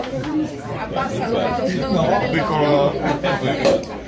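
Several people chattering at once, with a single sharp pop near the end as the cork comes out of a sparkling wine bottle.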